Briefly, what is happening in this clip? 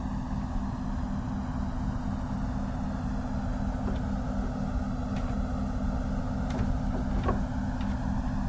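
Steady hiss of pink noise with a slow swirling sweep in its tone, over a low steady hum, growing slightly louder.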